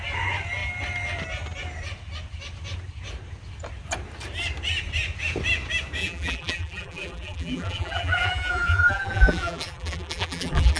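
Fowl calling: strings of short repeated calls, and a longer drawn-out call about eight and a half seconds in. Over them come sharp metallic clicks and clanks from a metal door hasp and latch being worked.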